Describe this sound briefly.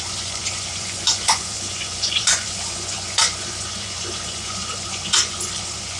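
Chicken pieces with ginger and garlic cooking in a stainless steel pot on a gas burner, sizzling steadily.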